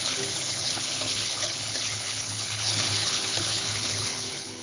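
Tomato pieces, bay leaf and cumin seeds sizzling steadily in hot mustard oil in a steel kadai as a steel spatula stirs them. The sizzle fades near the end.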